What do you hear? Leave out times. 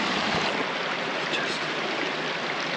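A river running steadily, a close, even wash of flowing water.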